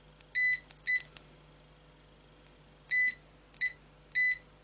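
Venlab VC-600D clamp meter's continuity buzzer beeping each time the test probe tips touch, a sign of a closed circuit between the leads. About six high beeps come in irregular short bursts of differing length.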